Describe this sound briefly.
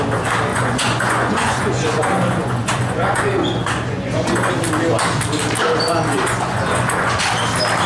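Table tennis balls clicking off paddles and tables, many quick irregular clicks from several rallies at once, over a steady low hum.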